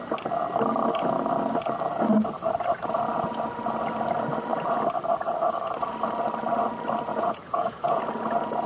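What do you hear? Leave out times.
Underwater sound picked up by a camera while snorkeling: a steady, muffled wash of water with a steady hum-like tone that comes and goes.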